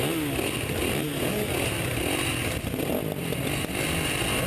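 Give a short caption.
Several motocross bikes running together on a start line, the nearest a Honda CRF450R's single-cylinder four-stroke engine, idling and being revved so that many overlapping engine notes rise and fall.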